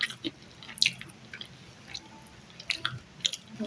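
A person chewing food: scattered short, wet mouth smacks and clicks at irregular intervals.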